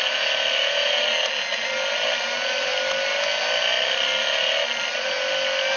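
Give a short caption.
Small electric motor driving the plastic gears and crank mechanism of a BMW R90S engine model kit, a steady whirring whine with gear chatter whose pitch wavers slightly. It starts abruptly as the model is switched on.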